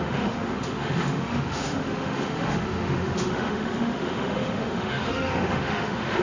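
Cabin noise inside a Transjakarta Mini Trans city bus setting off: a steady engine and road rumble with a few sharp rattles from the body and fittings.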